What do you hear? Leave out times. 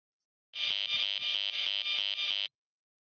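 A cordless phone's radio signal made audible.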